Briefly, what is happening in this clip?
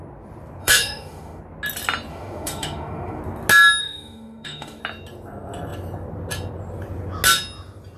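Hand hammer striking a punch through hot steel on an anvil, punching a hanging hole in a spoon handle.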